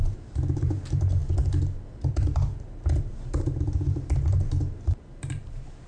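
Typing on a computer keyboard in quick irregular bursts: key clicks with a dull thud beneath them. It thins out to a few last clicks about five seconds in.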